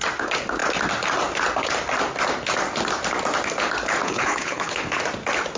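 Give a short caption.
A small group of people clapping their hands in a quick, steady stream of claps.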